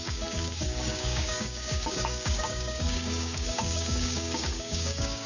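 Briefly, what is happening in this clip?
Sliced red onions sizzling as they fry in hot oil in a pot, stirred with a spoon; a steady hiss throughout.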